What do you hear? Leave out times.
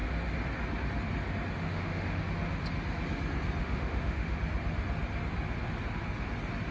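Blanchard 72HD-120 rotary surface grinder running under power.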